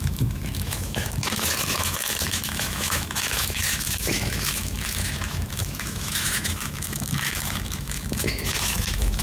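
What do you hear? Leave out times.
Crumpled newspaper crinkling and rustling as it is pressed by hand onto a cardstock cutout.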